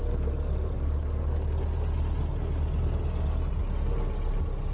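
1930 Ford Model AA truck's four-cylinder flathead engine running steadily with a deep, even rumble, heard from inside the cab.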